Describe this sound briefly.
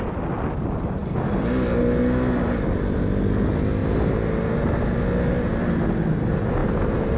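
Single-cylinder KTM RC sport bike engine pulling under way.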